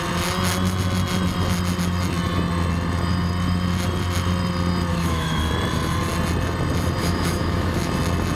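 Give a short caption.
DJI quadcopter's motors and propellers buzzing, picked up close by a keychain camera mounted on the drone as it lifts off and climbs; the pitch wavers down and back up a couple of times as the throttle changes.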